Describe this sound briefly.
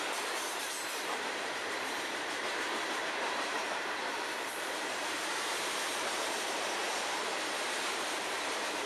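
Loaded freight hopper cars rolling past at close range: a steady rush of steel wheels on rail, with occasional faint clicks.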